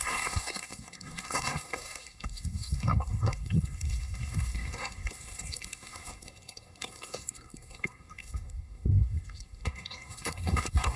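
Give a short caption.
Gloved hands digging and scooping wet mud, making irregular squelching and sloshing sounds.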